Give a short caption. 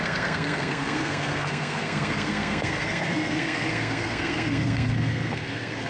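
Outdoor street ambience.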